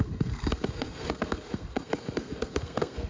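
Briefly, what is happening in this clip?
Aerial fireworks firing in rapid volleys and bursting overhead.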